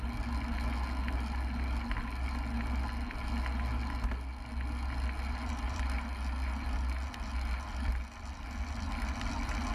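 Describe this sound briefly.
Wind rushing over a bike-mounted action camera's microphone while a road bike rides at about 30 to 45 km/h, a loud steady low rumble with the hiss of tyres on the road beneath it.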